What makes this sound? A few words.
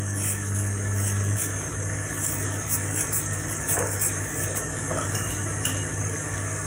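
hum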